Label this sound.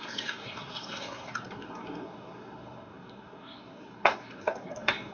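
pouring water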